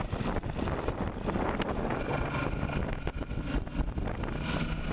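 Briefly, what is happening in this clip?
Bass boat underway at speed: a steady outboard engine drone under heavy wind buffeting on the microphone, with the hull running through the water.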